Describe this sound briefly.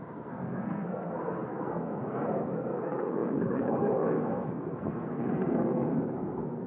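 Avro Vulcan's four Rolls-Royce Olympus jet engines rumbling in the distance, swelling and fading as the bomber passes.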